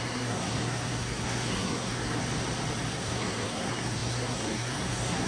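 Steady machine hum with an even hiss from a running wiped-film short path distillation system.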